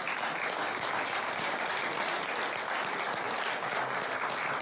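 Congregation applauding: many hands clapping steadily.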